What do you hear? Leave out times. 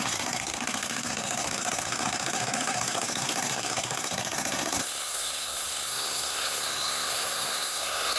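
Scroll saw running, its thin blade reciprocating through the table.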